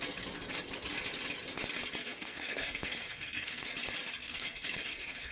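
Irregular sharp clicks and rattles over a steady high hiss, from moving along through grass.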